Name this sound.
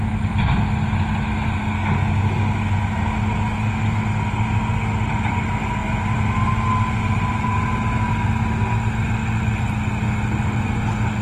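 construction machinery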